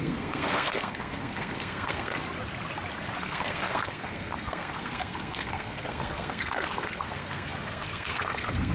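Small rocky creek trickling and running over stones, a steady water sound with a few short clicks or splashes scattered through.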